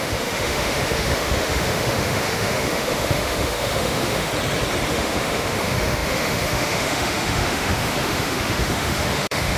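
Waterfall rushing over rocks: a steady, even roar of falling water, broken by a brief dropout near the end.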